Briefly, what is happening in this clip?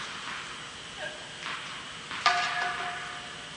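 Tennis balls being struck and bouncing.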